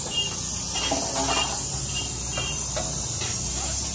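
Steady high hiss of food cooking, over a low steady rumble.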